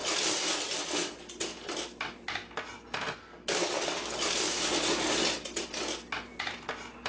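Metal cutlery and kitchen utensils clinking and clattering as they are rummaged through in a drawer and set down on a counter, many small knocks in quick succession over a steady low hum, with a brief break about three and a half seconds in.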